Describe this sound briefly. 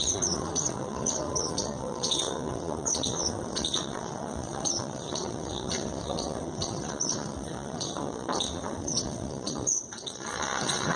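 Caged red avadavats (red munias) giving short, high-pitched chirps again and again over a steady background noise.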